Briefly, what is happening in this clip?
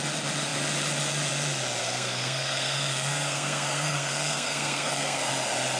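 Pulling tractor's engine at full throttle, loud and steady as it drags the weight-transfer sled.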